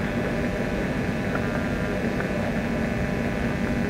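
Steady low hiss and hum of room tone through the lecture-hall microphone system, with a couple of faint ticks partway through.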